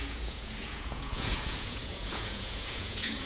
Germanys universities bureaucracy
Berlin, Germany